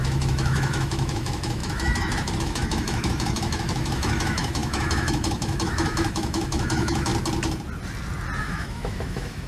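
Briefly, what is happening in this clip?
The 350 W electric kayak motor, driving a 9-inch model aircraft propeller, runs with a steady mechanical buzz.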